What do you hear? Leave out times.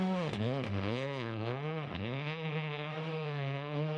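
Several rally cars, among them an Audi quattro and a Škoda Fabia WRC, going past hard one after another, engines revving up and dropping back through gear changes, with a few sharp cracks.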